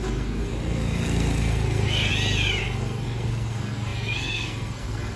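A cat meowing twice, each meow rising and then falling in pitch, the second shorter than the first, over a low steady rumble.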